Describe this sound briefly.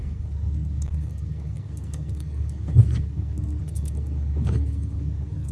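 Small metal model-kit parts clicking and rattling faintly as they are handled and fitted together.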